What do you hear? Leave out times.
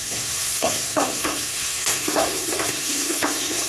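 Chopped garlic sizzling as it fries in hot mustard oil in a pan.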